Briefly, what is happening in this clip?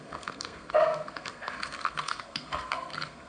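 Irregular small clicks and taps of a clockwork toy's clear plastic engine parts being handled and worked with a small precision screwdriver.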